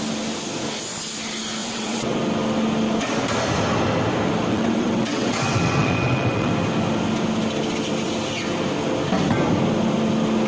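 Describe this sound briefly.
Hydraulic closed-die forging hammer working hot steel.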